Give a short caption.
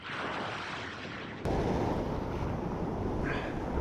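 Ocean swell surging and washing over a rock ledge, with wind buffeting the microphone.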